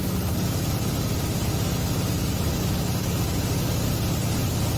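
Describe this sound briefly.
A seaplane's engine and propeller running steadily in cruise flight, heard from inside the cabin as a constant low drone mixed with airflow noise.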